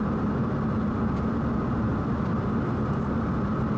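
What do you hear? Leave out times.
General Electric CT7-9B turboprop engine of a Saab 340B Plus running steadily after start, with its propeller turning, heard from inside the cabin. It makes a loud, even drone: a low hum under a higher whine.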